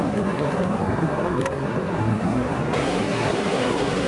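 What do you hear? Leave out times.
Ocean surf washing on a beach, a steady rushing sound, with wind blowing across the microphone. The brighter part of the sound changes abruptly several times.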